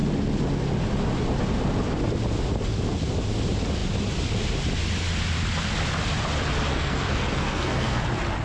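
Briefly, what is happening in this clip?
Outboard motor running steadily at cruising speed, with water rushing along the hull and wind buffeting the microphone.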